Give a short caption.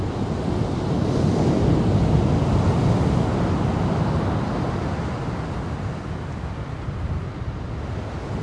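Ocean surf.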